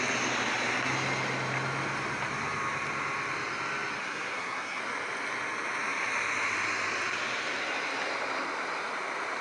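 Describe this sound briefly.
Distant jet noise from a formation of nine Canadair CT-114 Tutor jets passing overhead: a steady rushing whoosh with a slow phasing sweep.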